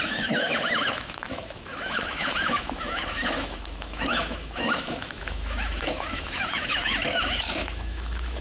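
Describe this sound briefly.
Traxxas Rustler XL-5 RC truck driving over gravel and stony ground: its brushed electric motor and gears whine in surges as the throttle comes and goes, and the tyres crackle over loose stones.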